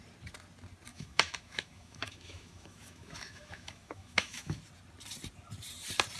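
A sheet of paper being folded by hand and the crease pressed flat on a wooden table: soft scattered taps and rustles of paper against hand and tabletop. A brief voice sound comes near the end.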